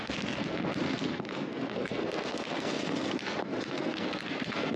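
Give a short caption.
Fireworks and firecrackers going off all over a city at once.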